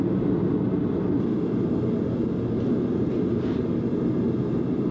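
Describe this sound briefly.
Three-burner gas forge running with a steady low rush of burning gas.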